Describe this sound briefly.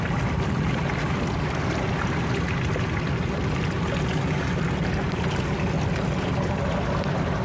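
Sea water lapping and sloshing against rocks and an inflatable boat, over a steady low hum, with a few faint small clicks and splashes.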